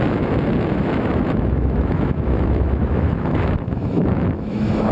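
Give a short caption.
Pro Tricopter's three NX-4008 brushless motors and propellers heard from its onboard camera during a fast climb: a loud rush of wind and prop noise over the microphone.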